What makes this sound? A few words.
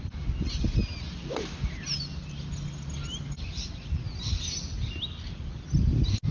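birds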